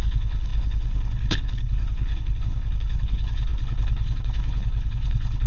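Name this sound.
UTV engine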